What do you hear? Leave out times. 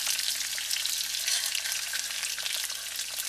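Capsicum and onion pieces sizzling and crackling steadily in hot oil in an aluminium camping pot, being half-fried.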